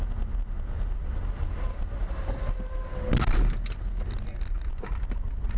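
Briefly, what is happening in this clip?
Steady low road and engine rumble of a moving car, picked up by a dashcam inside the cabin.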